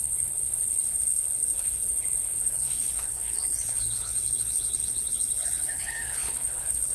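A rooster crowing faintly about five and a half seconds in, just after a quick run of high chirps, over a steady high-pitched drone.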